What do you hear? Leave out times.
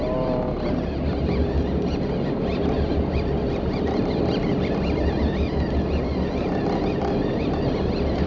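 Wind buffeting the microphone and water slapping against the side of a fishing boat, over a low steady hum from the boat.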